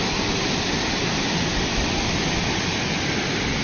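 Steady rush of water spilling over a small concrete weir.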